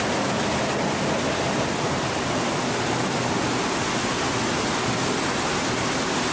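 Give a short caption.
Changsung continuous tumble dryer line running: a steady rushing noise with a faint hum underneath.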